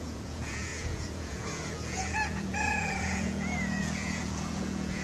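A rooster crowing once, about three seconds in, among small birds chirping, over a low steady hum.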